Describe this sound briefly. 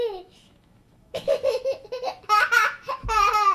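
High-pitched laughter and babbling in several short wavering bursts.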